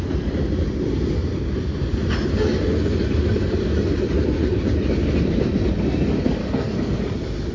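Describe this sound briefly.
Freight train rolling past at close range: the steady rumble and clatter of the freight cars' steel wheels on the rails, with scattered clicks. In the first moment the engine of the trailing GE AC4400CW (CW44AC) diesel locomotive fades as it goes by.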